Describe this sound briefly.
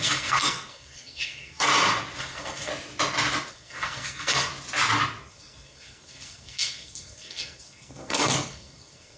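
Metal hand tools and small parts knocking and clinking on a workbench, in several separate clatters with quiet gaps.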